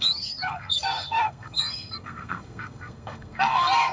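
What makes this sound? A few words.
goose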